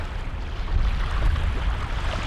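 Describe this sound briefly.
Wind buffeting the microphone, a heavy, uneven low rumble, over a steady hiss of wind and water on the shore.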